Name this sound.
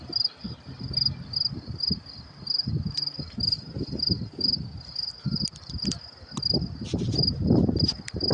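cricket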